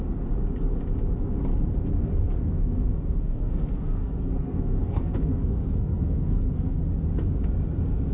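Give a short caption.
Honda kei car on the move: steady engine hum with tyre and road noise, and a few brief clicks or knocks.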